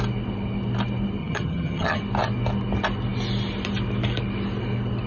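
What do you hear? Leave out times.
Metal spoon scraping across toasted bread as black garlic paste is spread on it, a string of short scrapes at irregular intervals. A steady low hum runs underneath.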